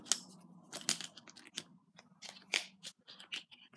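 Pens, pencils and highlighters from a pencil case being handled, clicking and clattering against each other in a string of short, irregular clicks.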